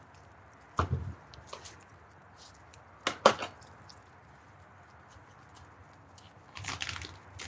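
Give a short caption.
A herd of guinea pigs nibbling vegetables, a faint steady crunching. It is broken now and then by a few sharp knocks and chops from food being handled at a table.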